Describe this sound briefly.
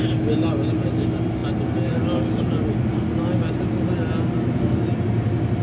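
Inside a moving car's cabin at highway speed.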